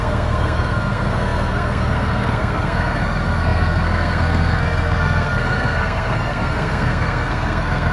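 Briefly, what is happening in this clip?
Case 4890 tractor's Scania 300 hp diesel engine running steadily.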